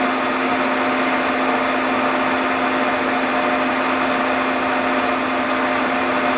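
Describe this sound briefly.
Milling machine running under load, its cutter taking a steady cut across a steam-engine cylinder casting held in the vise. Constant gear whine over an even cutting noise, with no change in pace.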